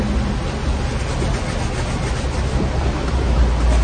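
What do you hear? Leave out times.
White-gloved hands rubbing and handling leather Red Wing 214 moc-toe boots, turning them over and setting them down on the workbench, with a low steady hum underneath.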